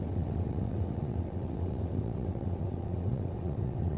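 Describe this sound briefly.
Scania R500 truck's diesel engine and tyre noise heard inside the cab.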